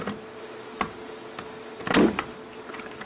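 Plastic clicks and knocks from handling a 12-volt computer fan as it is fitted onto a mounting screw through a modem lid: a few sharp knocks, the loudest about two seconds in, with smaller ticks between. A faint steady hum runs underneath.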